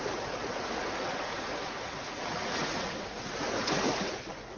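Small sea waves lapping on the shore, a steady wash that swells a little about two and a half and three and a half seconds in.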